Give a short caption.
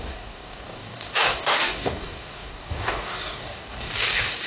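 Gloved hands scrubbing the wet, rusty steel blade of a machete with rapid back-and-forth strokes, stripping the black rust loosened by an electrolysis bath.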